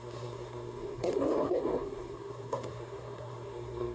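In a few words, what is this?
clatter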